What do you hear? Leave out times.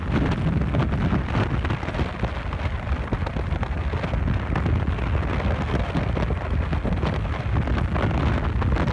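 Wind buffeting the microphone of a phone held up on a tandem bicycle freewheeling fast downhill, a loud, steady rush mixed with tyre noise on tarmac.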